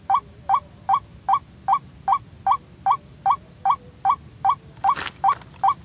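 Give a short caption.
White-breasted waterhen calling.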